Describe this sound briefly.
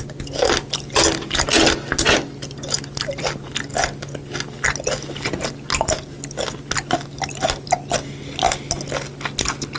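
Close-up chewing of fermented skate (hongeo), with irregular wet crunches and clicks as the cartilaginous flesh is bitten and ground, over a faint steady low hum.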